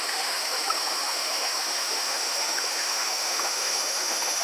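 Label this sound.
river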